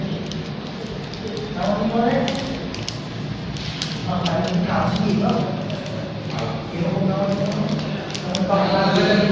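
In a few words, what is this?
voice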